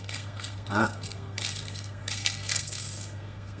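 Shimano carbon ikada fishing rod being handled: a run of light clicks and scrapes from about one and a half to three seconds in, as the thin tip section is drawn out of the hollow handle.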